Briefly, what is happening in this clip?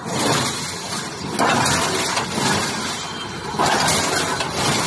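Brick force wire mesh welding machine running through its cycle.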